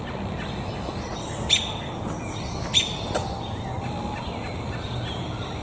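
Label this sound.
robin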